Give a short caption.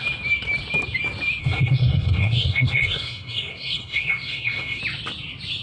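Sooty-headed bulbul calling.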